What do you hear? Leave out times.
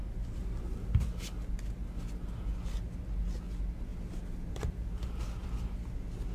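Donruss Elite football trading cards being flipped through by hand: faint scattered clicks and rustles of card stock sliding over card, with a few sharper ticks, over a steady low hum.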